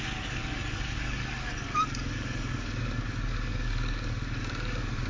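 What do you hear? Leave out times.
Quad-bike (ATV) engine running steadily at low trail speed, a low drone with a thin high whine above it.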